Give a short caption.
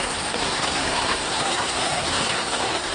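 Steady rain falling on grass and trees, an even hiss with no breaks.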